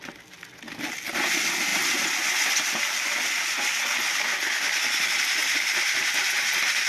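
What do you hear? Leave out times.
Small rock chips rattling and grinding against each other and a wire-mesh screen as a hand sieve is shaken. A few separate clicks of stones come first.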